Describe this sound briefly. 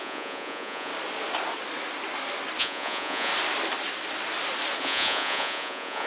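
Street traffic noise, a steady rush of passing cars.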